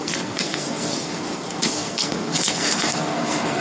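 Sheet of origami paper being folded by hand: a scatter of crisp paper crackles and snaps as it is bent and handled, the loudest a little under two seconds in, with several more close together just after.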